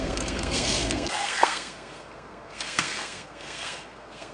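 Outdoor street noise with a steady low rumble and a plastic carrier bag rustling. It cuts off abruptly about a second in to quiet room tone with a couple of small clicks.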